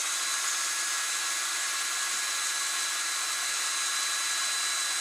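Small high-speed rotary power tool grinding away the plastic of the headphone housing to widen the cutout for a new micro-USB socket. It spins up quickly, runs at a steady speed with a high whine over a hiss, and cuts off suddenly near the end.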